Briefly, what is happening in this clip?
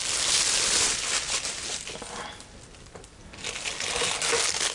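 Thin plastic bag wrapped around a microphone boom arm crinkling as it is handled.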